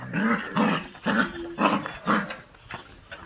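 Five-week-old German Shepherd puppies barking in play, about five short barks in the first two and a half seconds, then quieter.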